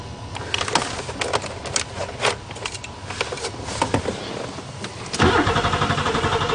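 Light clicks and rattles of fuses and dash trim being handled. About five seconds in, the Buick Regal's 3.8 V6 is cranked by the starter, turning over steadily in quick even pulses without catching, as in a no-start.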